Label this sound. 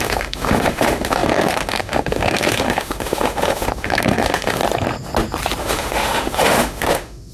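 coffee bag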